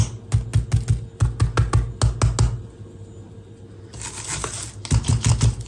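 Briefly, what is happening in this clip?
Hands handling wrapped candy: a run of quick taps on the lollipop and egg cases, scattered clicks, and short bursts of wrapper crinkling.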